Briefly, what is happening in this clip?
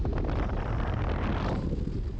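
Wind buffeting the microphone, a steady heavy rumble.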